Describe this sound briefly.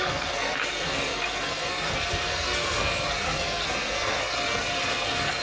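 Electric hand mixer running steadily, its beaters churning through thick cake batter, with a steady motor whine.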